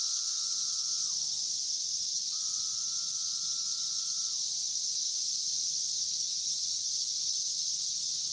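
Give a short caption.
Brood V 17-year Magicicada periodical cicadas chorusing: a loud, steady, high-pitched drone that swells a little now and then.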